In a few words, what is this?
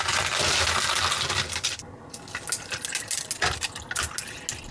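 ice cubes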